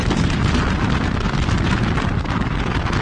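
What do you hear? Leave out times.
Hurricane-force wind blowing hard across a phone's microphone: a loud, steady, rumbling rush of wind noise.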